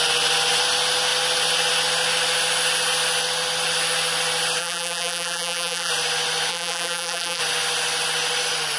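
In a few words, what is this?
angle grinder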